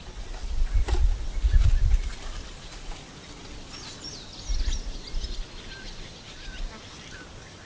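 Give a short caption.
Outdoor garden ambience.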